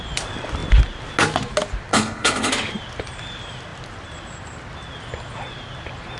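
A quick cluster of sharp crackles and snaps lasting about a second and a half, starting about a second in, over faint repeated high chirps.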